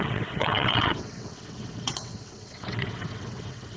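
Computer keyboard typing: a quick run of keystrokes about half a second in, then a few faint single clicks.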